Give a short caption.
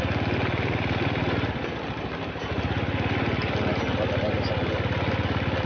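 Vehicle engine running under way on a rough dirt road.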